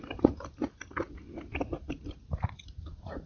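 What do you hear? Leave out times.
A person chewing and crunching food, with irregular crunches and bites throughout.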